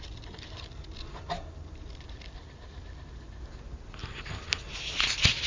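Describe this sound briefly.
Hamster running in a plastic exercise wheel: pattering and scratchy scraping that come and go in bursts.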